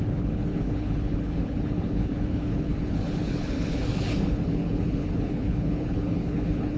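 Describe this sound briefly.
Steady road and engine noise heard from inside a moving car's cabin on a wet road, with a constant low hum.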